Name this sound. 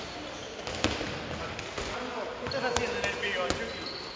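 ball bounce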